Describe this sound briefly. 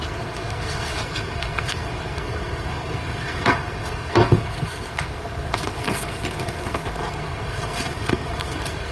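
A cardboard watch box being handled and unfolded, with light scrapes and taps. A few sharp knocks sound as boxes are set down on a wooden table.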